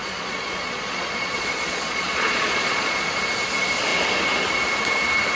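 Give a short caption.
Container freight train rolling past, a steady rumble of wheels on rail that slowly grows louder.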